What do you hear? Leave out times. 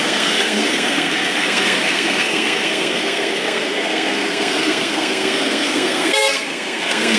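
Steady outdoor street noise with voices and passing traffic.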